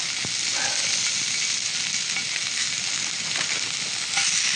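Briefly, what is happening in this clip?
Sausage chunks sizzling in a hot cast iron skillet.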